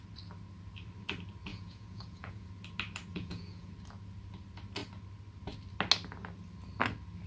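GMK keycaps being pulled off a KBD75v2 mechanical keyboard's switch stems with a keycap puller: scattered light clicks and ticks, with two louder clacks near the end.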